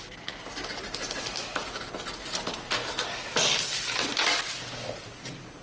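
A run of small clicks, knocks and clinks of handling at a card table, loudest about three and a half seconds in, with another cluster just after four seconds.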